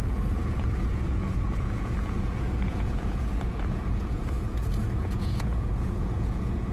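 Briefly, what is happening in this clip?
Car driving along a road, heard from inside the cabin: a steady low rumble of engine and road noise.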